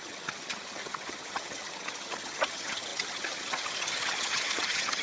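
Footsteps crunching irregularly on a dirt and gravel forest path, over a steady rushing hiss that grows louder in the last couple of seconds.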